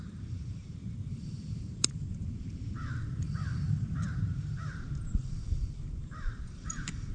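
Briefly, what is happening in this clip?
Crows cawing: runs of three or four short, harsh calls, repeated several times, over a steady low outdoor rumble.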